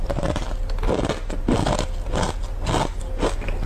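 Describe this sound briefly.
Hard ice cubes coated in matcha powder being bitten and chewed close to a lapel microphone.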